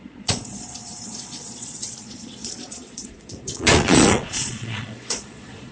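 Water running and splashing in a commercial dishwasher whose tank is foaming over with suds, with a louder burst of noise about four seconds in and a sharp click shortly after.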